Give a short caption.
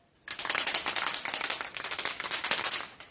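Aerosol can of white lithium grease spraying through its straw nozzle onto a drum-brake backing plate: a loud hiss with a rapid sputtering crackle.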